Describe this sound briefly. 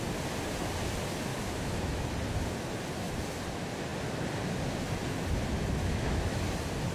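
Rough sea: waves breaking and surf rushing in a steady, dense wash of sound, with gusts of wind on the microphone rising and falling underneath.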